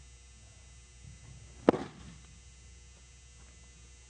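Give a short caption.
Pitched baseballs landing with sharp smacks.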